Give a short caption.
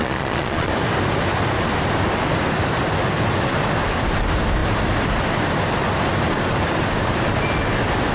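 Steady rushing of water running over rocks in a shallow stream.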